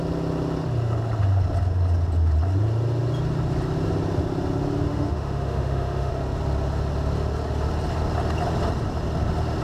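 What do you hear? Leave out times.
Sand rail engine running hard as the buggy drives over the dunes, revving up and down.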